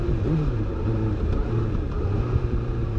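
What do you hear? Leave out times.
Honda CBR1000RR inline-four sport-bike engine running hard under way.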